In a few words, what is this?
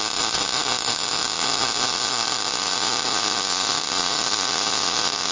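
welding arc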